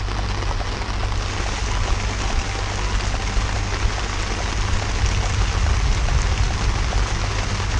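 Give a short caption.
Steady rain falling, with scattered sharp ticks of single drops striking close by.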